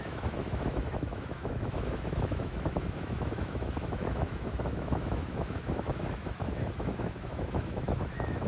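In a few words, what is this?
boat engine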